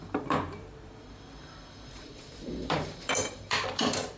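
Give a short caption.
Kitchenware knocking and clinking as a glass jar with a metal mesh strainer is set on a gas stovetop and an aluminium pot is handled on the burner grate.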